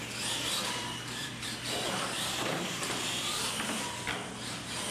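Radio-controlled monster trucks racing side by side on a concrete floor: their motors whine, rising and falling in pitch as they accelerate, over the rush of tyres, with a few knocks as they cross the plywood ramps.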